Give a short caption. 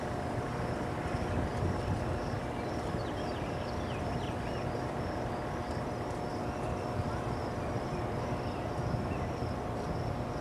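Crickets trilling in a steady, fast-pulsing chorus over a low steady rumble and a faint hum, with a few faint bird chirps scattered through.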